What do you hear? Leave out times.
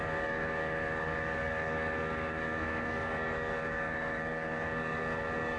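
Airbus A320 turbofan engines heard from inside the cabin during the climb after takeoff: a loud, steady drone made of many steady tones, holding constant.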